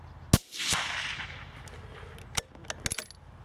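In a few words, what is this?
rifle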